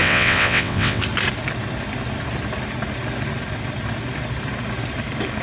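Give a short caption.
Water boiling in a saucepan with instant ramen noodles, over a steady low hum.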